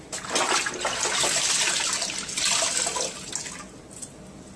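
Water running and splashing for about three seconds, starting about half a second in.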